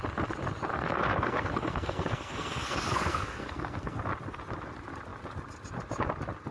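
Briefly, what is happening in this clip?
Wind rushing over the microphone with road and engine noise from a moving auto-rickshaw.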